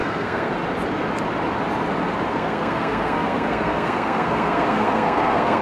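Jet aircraft engine noise, a steady rush that grows gradually louder.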